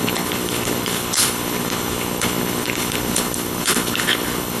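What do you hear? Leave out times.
Irregular clicks, taps and knocks from handling a Pentax Super-A 35mm SLR and a film cassette while loading film, with the camera back opened and the leader threaded toward the take-up spool.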